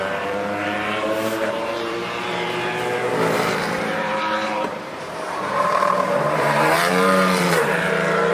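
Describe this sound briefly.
Rally car engines driven hard through a tight cone course: the revs climb and drop over and over with gear changes, with the odd tyre squeal.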